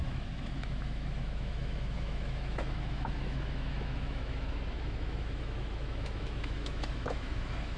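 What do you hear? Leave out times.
Jeep Wrangler's engine idling steadily, with a few scattered sharp clicks and knocks over it.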